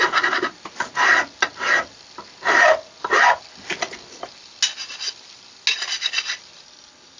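Flat hand file deburring the edge of a milled aluminium block, in a series of short scraping strokes about twice a second. About four and a half and five and a half seconds in come two shorter, brighter scrapes.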